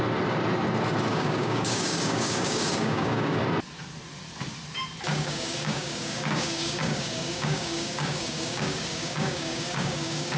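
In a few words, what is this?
treadmill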